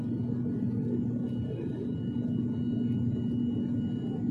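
Cabin noise of a turboprop airliner climbing after takeoff: a steady engine-and-propeller drone with a low, even hum.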